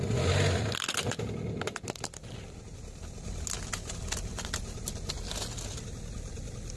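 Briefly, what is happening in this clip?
Car tyre rolling over plastic toy vehicles on asphalt and crushing them.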